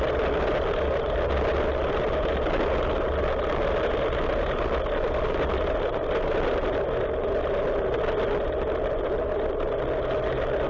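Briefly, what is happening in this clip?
Wind rushing over an action camera's microphone on a moving bicycle, heard as a loud, steady rumble without a break, with road noise from the ride beneath it.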